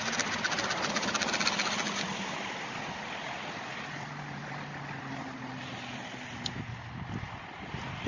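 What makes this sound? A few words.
knife whittling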